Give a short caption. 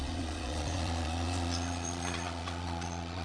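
CAT D6R XL bulldozer's diesel engine working under load.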